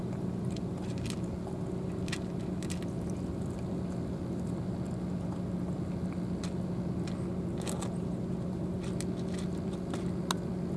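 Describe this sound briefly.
Cats chewing and crunching dry cat food, a scatter of sharp irregular crunches, over a steady low hum.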